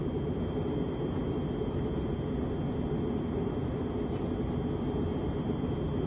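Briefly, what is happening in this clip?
Cabin noise inside an Airbus A321neo in flight: the steady, low rumble of the jet engines and airflow, with a faint, steady high whine above it.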